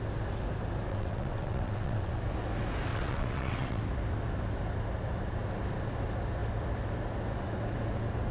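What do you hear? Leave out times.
Street ambience dominated by a steady engine drone and traffic noise, with people talking in the background.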